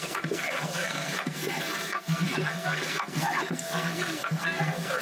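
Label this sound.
stirring pot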